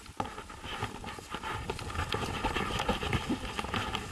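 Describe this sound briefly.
Steady wind noise on a tandem paraglider's camera, with scattered knocks and scrapes from the harness and selfie-stick handling.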